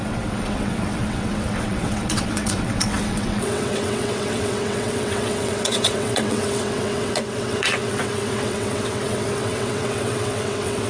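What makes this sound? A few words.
handling noise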